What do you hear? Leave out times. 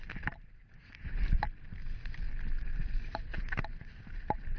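Mountain bike riding fast down a muddy dirt trail: a steady hissing rolling noise from the tyres, a low rumble of wind on the camera, and frequent sharp clicks and clatters from the bike over bumps.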